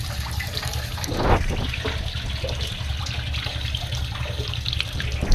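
Shallow water trickling and splashing on the concrete floor of a fish tank holding wriggling snakehead fingerlings, with one dull thump near the end.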